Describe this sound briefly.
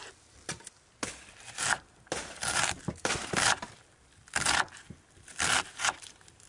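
Kitchen knife chopping an onion on a wooden cutting board: sharp knocks in quick, irregular runs.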